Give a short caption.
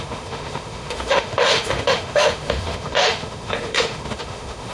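A utensil scraping against a plate: short, sharp scrapes in clusters, about a dozen in all, as sautéed garlic and onion are scraped off into the pan.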